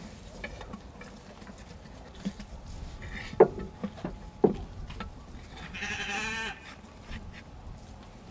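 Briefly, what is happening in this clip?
Scattered metal clicks and knocks as a steel rotisserie spit and its clamp bracket are worked loose and pulled out of a whole roast lamb.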